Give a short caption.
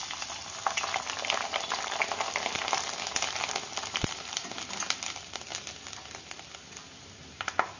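Kurdai deep-frying in hot oil in a steel pot: a dense sizzle and crackle that starts as they go in and slowly dies down as they puff.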